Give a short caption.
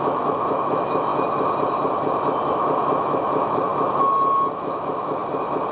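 Radio-controlled scale construction models running with a steady mechanical drone and whine.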